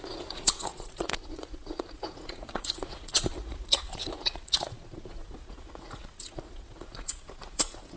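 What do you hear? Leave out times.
A person chewing and biting braised pepper chicken feet close to the microphone, with a dense, irregular run of wet clicks and crunches.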